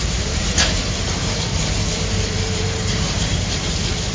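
Steady low rumble of a pickup truck's engine running at idle.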